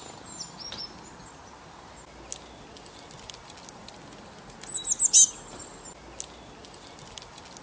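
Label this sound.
songbird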